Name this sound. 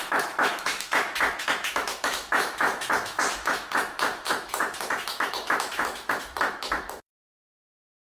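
applause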